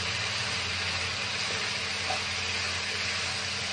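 Grated carrot and jicama frying in a pan, a steady sizzle as the vegetables are stir-fried with a wooden spatula, with a couple of faint taps.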